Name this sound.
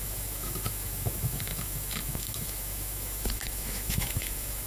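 hum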